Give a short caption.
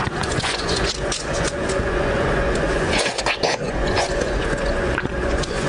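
Close, wet crackling and squelching as raw soy-marinated red shrimp are peeled and torn apart with gloved hands, mixed with chewing. A steady hum sits underneath.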